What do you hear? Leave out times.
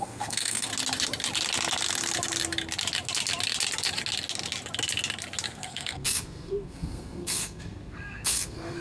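Aerosol spray paint (Rust-Oleum 2X Ultra Cover) applying a top coat to hanging metal clamps.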